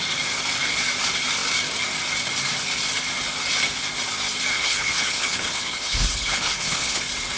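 Steady hissing noise with a faint, steady high tone running through it.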